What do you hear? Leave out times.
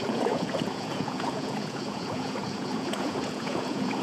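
Small waves lapping at the lakeshore: an irregular trickling and gurgling made of many little splashes, over a steady high-pitched hum in the background.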